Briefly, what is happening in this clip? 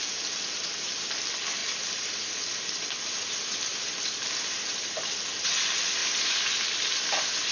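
Beef short ribs searing in hot oil in a nonstick pot: a steady sizzle, with a few faint clicks as tongs move the ribs.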